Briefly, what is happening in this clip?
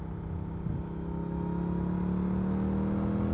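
2023 Indian FTR Sport's V-twin through its stock exhaust, accelerating hard in Sport mode: the engine pitch climbs and drops back at each upshift, several times.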